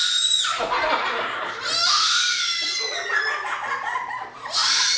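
A family laughing together, with a toddler's high-pitched squeals of laughter rising above it three times.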